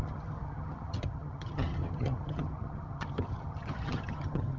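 Scattered clicks and knocks, with low thumps about a second in and near the end, as a plastic bucket is handled and set down inside a plastic kayak.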